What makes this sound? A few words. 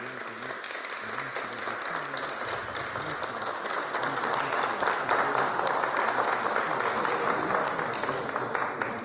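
applause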